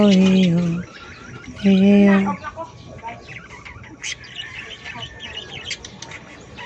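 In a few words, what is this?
voice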